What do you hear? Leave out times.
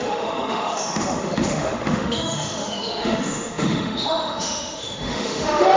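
Basketball game in a large, echoing hall.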